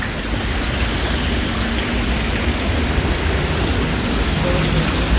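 Water from fountain jets splashing into a pool, a steady rushing noise.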